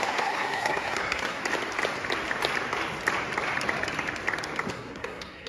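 Audience applauding, a dense patter of hand claps that fades out toward the end. A single held high tone dies away about half a second in.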